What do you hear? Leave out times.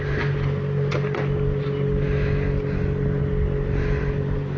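Cardboard boxes and camping gear being handled and packed.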